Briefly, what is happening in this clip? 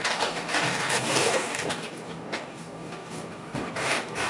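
Wooden drawer dividers being unpacked and handled: scattered light clicks and knocks.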